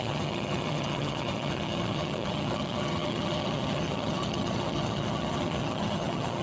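N scale model freight train rolling slowly past, a steady rumble of its cars' wheels on the track with a few faint clicks.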